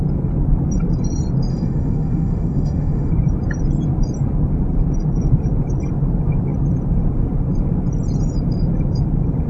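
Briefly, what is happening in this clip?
Steady low rumble, with faint, irregular scratching from a block of cheese being grated by hand on a metal box grater.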